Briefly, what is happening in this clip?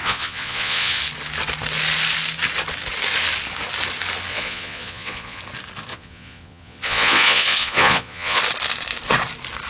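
Micro-bead floam, slime packed with tiny foam beads, being squished, stretched and pulled apart by hand. It crackles in irregular bursts with short pauses between.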